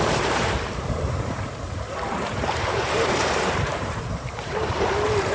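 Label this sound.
ocean waves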